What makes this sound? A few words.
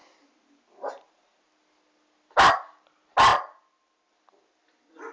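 dog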